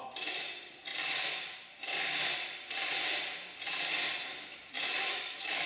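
Ratchet mechanism clicking in repeated strokes, about six of them at roughly one a second.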